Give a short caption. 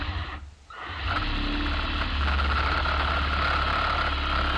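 Cordless drill boring a hole into a pine block, with a steady motor whine.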